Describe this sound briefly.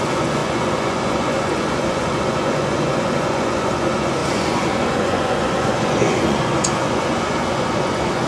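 Cooking oil sizzling steadily around a Twinkie deep-frying on a skewer, the oil running too hot and smoking, over a steady mechanical hum.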